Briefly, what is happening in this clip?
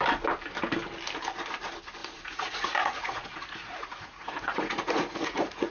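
A sponge scrubbing plastic multimeter case parts in a sink of soapy water: irregular rubbing and swishing, with a few sharper knocks.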